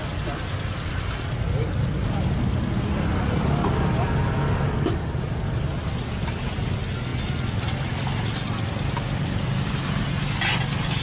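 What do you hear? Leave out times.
Busy night street ambience with a steady low traffic rumble.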